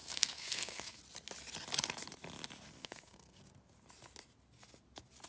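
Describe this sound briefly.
Crinkling and rustling of a thin folded paper toy leaflet being unfolded and handled, in irregular spells with short quiet gaps. A few sharp clicks of handled plastic pieces are mixed in.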